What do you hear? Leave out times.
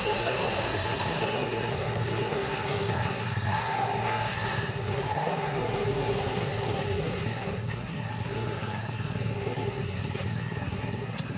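Scag Turf Tiger zero-turn mower's 29-horsepower Kawasaki fuel-injected engine running steadily as the mower is driven and turned on grass, a sign that the machine runs and operates well.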